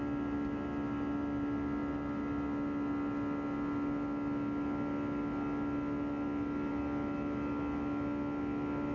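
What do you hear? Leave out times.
Airbus A321-211's CFM56-5B3/P turbofan engines at climb power, heard from inside the cabin: a steady drone with a strong low hum and several higher held tones over rushing noise.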